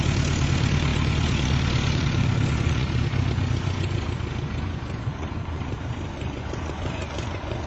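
Stampe-Vertongen SV-4 biplane's propeller engine running steadily at low taxiing power, growing fainter about three and a half seconds in.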